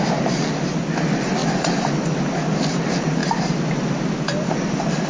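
A cloth wiping out a titanium canteen cup, with a few sharp, light clicks from the metal cup.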